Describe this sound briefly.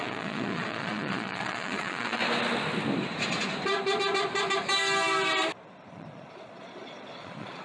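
Lorries driving past with their engines running, and truck horns sounding.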